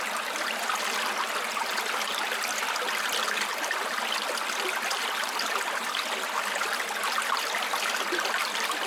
Small river Krokslis ruuning into Rubikiai lake
Utenos apskritis, Lietuva, 1 May